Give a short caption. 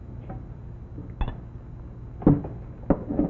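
Glasses and bottles being handled and set down on a soda-fountain counter: about six scattered clinks and knocks over a low steady hum.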